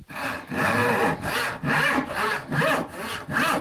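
Hand panel saw cutting through a wooden board in regular back-and-forth strokes, roughly two a second, starting about half a second in.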